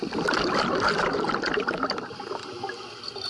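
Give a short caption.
Scuba diver's exhaled breath bubbling out of the regulator, heard underwater through the camera housing.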